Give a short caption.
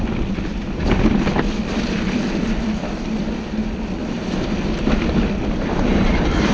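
Mountain bike being ridden along a trail: steady wind buffeting the microphone over a low rumble, with a few knocks from the bike.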